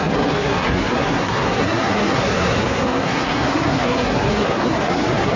This recording was made in a place named El Charco Azul. Up in an artificial wall that limits the pool and the ocean. In that pools the local artisan live some time the winker to soft it before manipulate. Whith that soft winker they make different useful objects as baskets o big saddlebags used in agriculture.